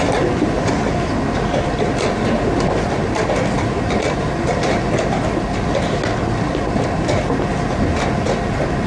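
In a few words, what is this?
chess clock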